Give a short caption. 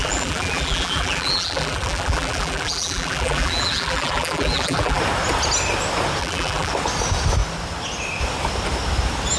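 Scattered small clicks and taps as a plastic amber turn-signal light is handled and fastened onto a truck cab by hand.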